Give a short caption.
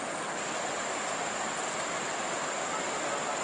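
Steady rushing of a fast river flowing over rocks, with a constant high-pitched insect buzz above it.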